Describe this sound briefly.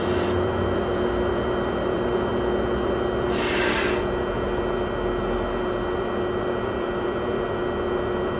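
Coil whine from a Fengmi Cinema Pro 4K laser projector: steady high-pitched whining tones over a lower steady hum, louder while the microphone is close to its vent grille.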